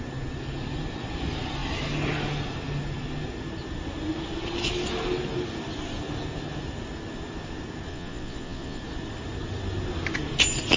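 Steady, loud, low rumbling drone, with a faint tone that rises and falls in the middle and a few sharp clicks near the end.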